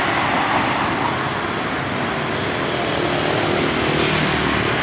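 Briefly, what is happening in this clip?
Street traffic: the steady noise of road vehicles running past.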